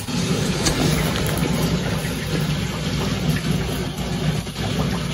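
Large aquarium's filtration running: a steady wash of moving water with a faint low hum underneath.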